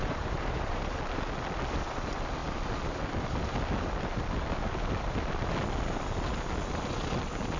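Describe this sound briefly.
Wind buffeting hard on an on-board camcorder microphone at road speed, over a BMW K1200R Sport's inline-four engine.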